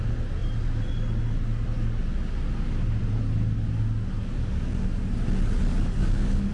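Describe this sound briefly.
City road traffic: vehicle engines running in a steady low rumble.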